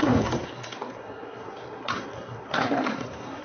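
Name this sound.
exhaust fan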